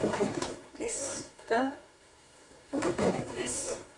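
A fabric agility tunnel rustling in bursts as a puppy runs through and around it, about every second and a half, with a short spoken cue from the handler in between.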